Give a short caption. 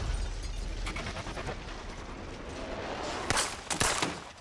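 Film-soundtrack gunfire.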